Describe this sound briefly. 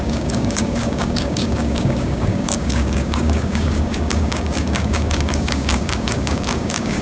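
Lop-eared rabbit chewing lettuce and a twig.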